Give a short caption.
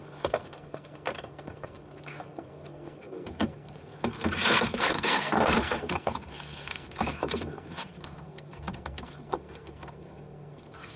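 Aluminium extrusion rails clinking and knocking as they are handled and fitted into a metal frame, with stretches of scraping as a large MDF wasteboard is slid and set down onto them.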